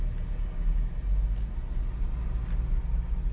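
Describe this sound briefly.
Car driving slowly, a steady low engine and road rumble.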